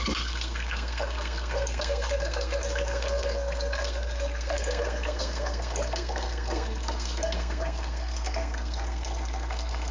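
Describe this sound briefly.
A thin stream of water from a Kangen water ionizer's spout runs into a plastic cup held in a stainless steel sink.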